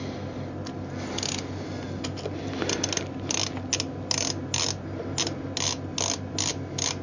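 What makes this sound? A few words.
ratchet wrench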